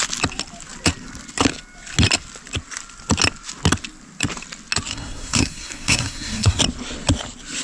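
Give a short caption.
A short-handled pick striking stony soil again and again while digging a pit, with dirt and stones scraping and shifting between blows.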